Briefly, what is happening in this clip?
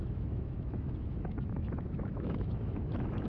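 Wind buffeting the microphone of a camera on a moving car, with steady low road rumble.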